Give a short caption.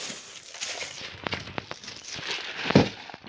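Plastic crinkling and rustling in irregular bursts as an instant cup noodle is handled: pulled from a plastic carrier bag, its plastic wrapping stripped and its foil lid peeled back.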